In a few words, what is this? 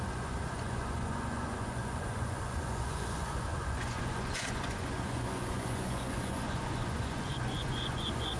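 ambience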